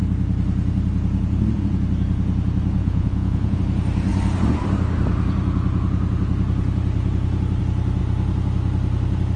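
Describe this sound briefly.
Motorcycle engine running at a steady speed, heard from on the moving bike.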